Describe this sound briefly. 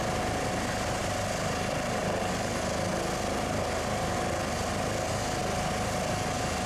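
Airbus H135 P3 helicopter running on the ground with its main rotor turning, its twin Pratt & Whitney PW206B3 turboshaft engines giving a steady whine over the rotor noise.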